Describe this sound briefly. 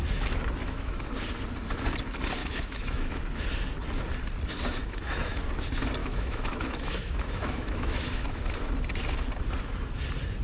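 Mountain bike descending a loose, dry dirt trail: a steady rush of wind on the camera microphone with a low rumble, tyres running over the dirt, and frequent knocks and rattles from the bike over rough ground.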